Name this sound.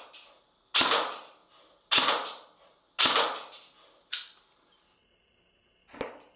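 airsoft gun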